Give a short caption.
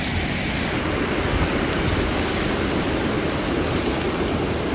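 Brush rustling as someone pushes through tall grass and shrubs, with a few sharp snaps of twigs or stems, over a low rumble of wind on the microphone and a thin, steady high insect drone.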